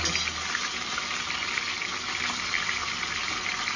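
Cornflour-coated corn kernels deep-frying in hot oil in a steel pot: a steady sizzling hiss with fine crackles. A brief knock sounds at the very start.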